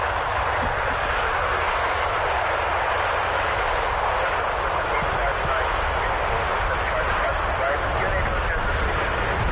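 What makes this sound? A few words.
jet engine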